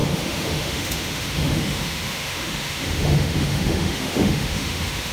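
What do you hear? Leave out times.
Thunderstorm.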